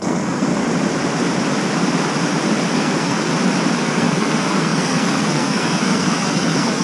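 River water rushing over rocks and small falls: a steady rush that starts just after the beginning and cuts off abruptly about six and a half seconds in.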